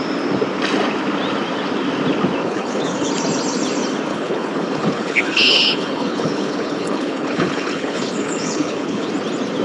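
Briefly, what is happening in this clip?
River water running steadily over a shallow, rocky streambed.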